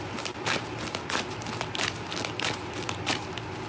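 A deck of large oracle cards being shuffled by hand: an irregular run of light clicks and flicks of card stock.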